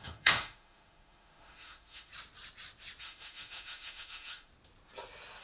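Two sharp knocks, then a run of quick rubbing strokes, about five a second, for nearly three seconds, and a short rustle near the end, made while a person handles things at a wood-burning stove.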